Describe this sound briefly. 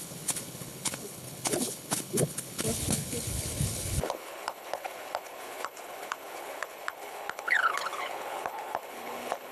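Machete chopping into the husk of a sprouted coconut held in the hand.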